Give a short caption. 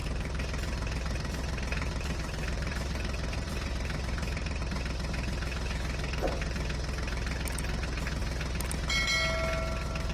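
Tractor engine sound running steadily with a low, even knock.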